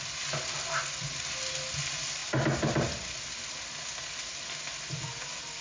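Green beans, carrots and shallot sizzling steadily in oil in a nonstick skillet, with a few knocks of a wooden spoon against the pan about two and a half seconds in.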